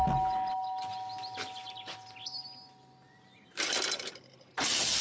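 Two-tone doorbell chime ringing and slowly fading over the first three seconds. A short clatter about four seconds in, then a shower running steadily from about five seconds in.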